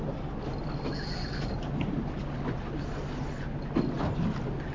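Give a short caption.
Small boat's motor running steadily in gear at low speed, a constant low hum, with wind and water noise around it.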